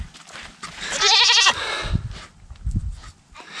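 A goat bleating once, a loud quavering call of under a second starting about a second in, followed by a few soft low thumps.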